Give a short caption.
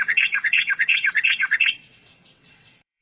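Yellow-vented bulbul singing.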